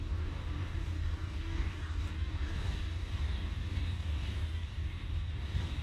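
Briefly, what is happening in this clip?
Ducati Multistrada motorcycle being ridden at a steady pace: a continuous loud, low rumble of engine and rushing air, with no clear revs up or down.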